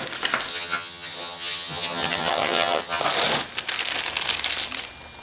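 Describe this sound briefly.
Small plastic zip-lock bags of parts crinkling and rustling as they are handled and lifted out of foam packing, with scattered small clicks.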